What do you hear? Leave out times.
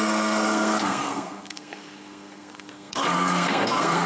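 Electric hydraulic pump motor of a wheelchair tail lift running with a steady hum as the long platform is raised and folded.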